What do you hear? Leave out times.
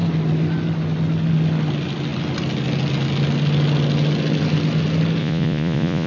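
Propeller airplane engine droning at a steady pitch.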